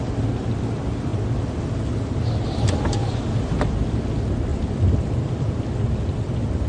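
A car driving along: a steady low rumble of engine and tyres on the road, with a few faint sharp clicks around three to four seconds in.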